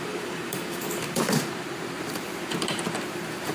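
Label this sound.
computer clicks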